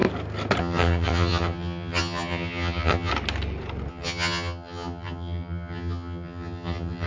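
Hands rummaging through a freezer compartment: frozen packages and containers knocking and clinking against each other and the shelves, with irregular short knocks and clicks over a steady low hum.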